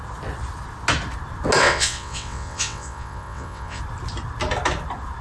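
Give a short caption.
Scattered light clicks and taps of hand work on a turbocharger's fittings and oil line.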